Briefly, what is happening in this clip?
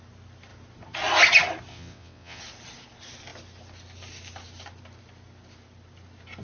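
Sheets of paper sliding and rubbing against each other and across a Fiskars paper trimmer as they are lined up for a cut.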